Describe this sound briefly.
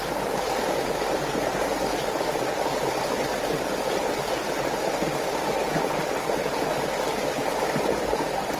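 Water rushing and churning steadily in a whirlpool, an unbroken even rush.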